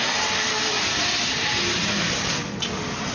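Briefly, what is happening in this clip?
Fiber laser cutter cutting sheet metal: a steady hiss of the assist-gas jet and cutting spray at the nozzle.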